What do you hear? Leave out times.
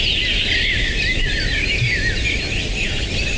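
Many songbirds singing at once, a dense mix of short high chirps and trills, over a steady low rumble.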